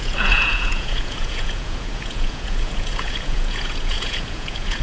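Shallow stream water splashing and sloshing as a trout is netted in a wooden landing net, with brief splashes and ticks scattered through.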